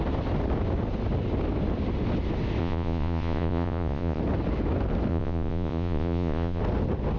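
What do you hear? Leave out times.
Steady wind rushing over a microphone held out of a moving passenger train's window, with the train's running noise underneath.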